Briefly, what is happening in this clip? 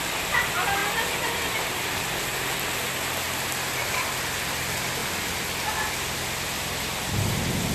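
Heavy tropical rain pouring steadily onto a paved driveway and hedges, a dense unbroken hiss.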